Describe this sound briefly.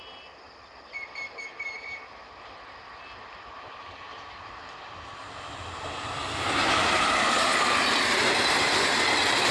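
A WAP5 electric locomotive and its passenger coaches pass at high speed.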